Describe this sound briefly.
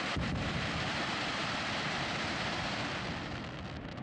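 Aerial fireworks bursting into dense crackle that comes in waves.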